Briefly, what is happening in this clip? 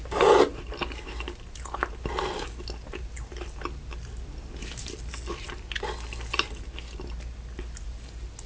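Close-miked eating sounds: a person chewing ice cream, with wet mouth smacks, lip sounds and soft crunches of cookie crumbs and crunchy chocolate coating, coming irregularly. A steady low hum runs underneath.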